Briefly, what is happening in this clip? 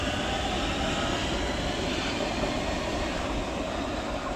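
Oslo metro train pulling away from the platform.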